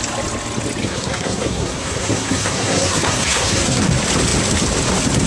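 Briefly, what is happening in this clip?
Water running and splashing in a release boat's livewell tank full of bass, with frequent knocks and bumps as the hatch and fish are handled.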